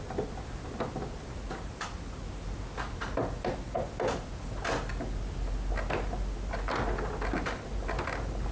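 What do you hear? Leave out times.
A run of sharp clicks and knocks.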